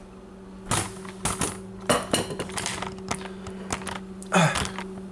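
Irregular light clicks and knocks from a camera and a plate of pancakes with a knife being handled and moved on a kitchen counter, over a steady low hum.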